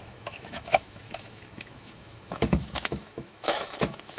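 Gloved hands handling a trading card and clear plastic card holders: a run of small clicks, taps and rustles, busiest about two and a half and three and a half seconds in.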